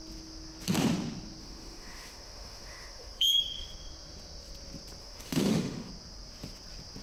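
A squad of judoka doing breakfalls (ukemi) in unison: two heavy crashes of bodies and slapping arms hitting the mats, about a second in and again near the end, with a short, high whistle blast between them.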